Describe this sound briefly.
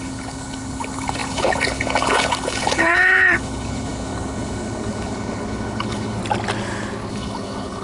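A common carp splashing in shallow water at the edge of the rocks as it is released, over a steady rush of flowing water.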